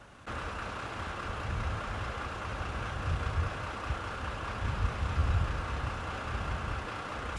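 Parked fire engines' diesel engines running steadily, a low rumble that starts abruptly under half a second in.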